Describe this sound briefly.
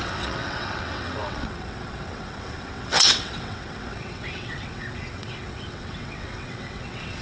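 Golf drivers striking balls off the tee.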